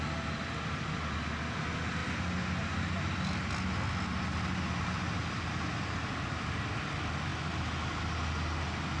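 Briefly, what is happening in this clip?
Tractor engine running steadily at low speed, with a deep, even hum and people talking in the background.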